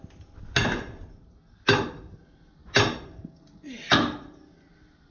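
Four heavy, evenly spaced strikes, about one a second, each followed by a short ring, like repeated hammer blows.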